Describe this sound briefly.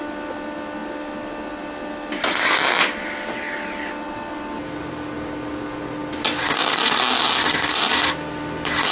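Aluminum being arc-welded.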